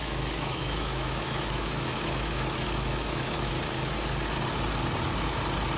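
Small gas engine of an airless line-striping machine running steadily, with an even hiss over it.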